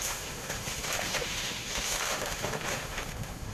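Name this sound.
shovel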